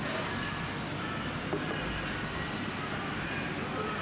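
Steady restaurant room noise: a continuous low rumble with faint voices in the background.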